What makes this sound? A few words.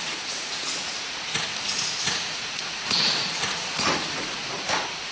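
knocks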